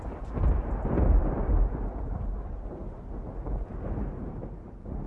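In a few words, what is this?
rumble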